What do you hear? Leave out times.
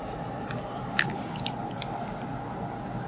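Scissors snipping into a pig heart's left atrium as gloved hands handle the wet tissue: scattered faint clicks and squelches over a steady background hum.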